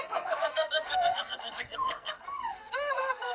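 A young child laughing with a high-pitched voice, on and on with short breaks.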